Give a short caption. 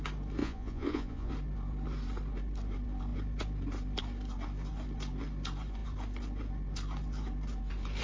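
Teeth biting into a block of refrozen freezer frost and chewing it.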